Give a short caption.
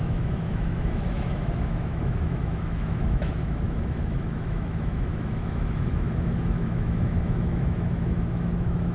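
A motor vehicle driving on the road: steady engine drone and road rumble, the drone's pitch shifting a few times, with a few brief high hisses.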